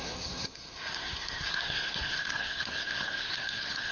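Spinning reel on a feeder rod being wound in: a quiet steady whir with light irregular ticking.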